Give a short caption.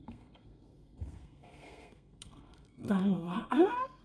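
Metal spoon clicking and scraping against a plastic food tub during eating, in scattered sharp taps and short scrapes.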